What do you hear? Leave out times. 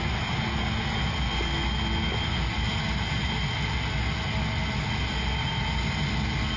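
A B-29 Superfortress's four Wright R-3350 radial engines running steadily as the bomber taxis, heard from inside the cockpit. A constant high whine sits over the engine noise, and the engine note drifts slightly in pitch.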